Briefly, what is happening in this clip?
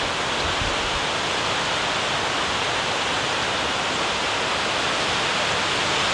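Wind blowing through forest trees, a steady hiss of rustling leaves that swells and eases slightly.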